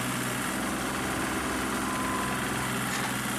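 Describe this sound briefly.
Kubota compact tractor's diesel engine running steadily at an even speed while it pulls a rotary tiller through flooded paddy mud.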